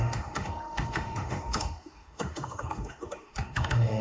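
Typing on a computer keyboard: a run of irregular key clicks, with a short pause about two seconds in.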